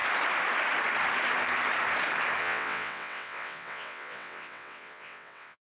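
Audience applauding, dying away over the last few seconds and cutting off suddenly near the end.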